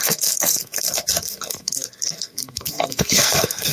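Cellophane shrink-wrap on a DVD case being picked at and torn off by hand: faint, irregular crackling and small rips.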